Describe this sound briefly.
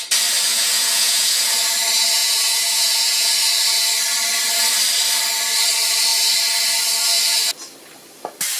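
Compressed-air cavity-wax spray gun hissing steadily as it sprays Fluid Film into a scooter frame's tubes.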